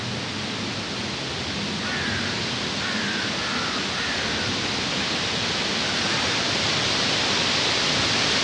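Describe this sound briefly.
Steady hiss of wind through trees and reeds, slowly swelling.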